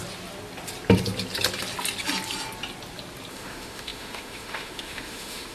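Water dripping and splashing off a raw beef tongue as it is lifted out of a pot of water, with a sharp knock about half a second in, small clicks and wet sounds after it, and one more click near the end.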